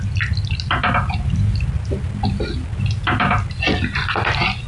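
Thick chicken curry boiling in a pot and being stirred with a spatula: scattered wet plops and squelches over a low steady hum.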